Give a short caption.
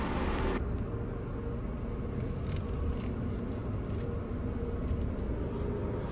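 Steady low rumble of a car idling, heard from inside its cabin.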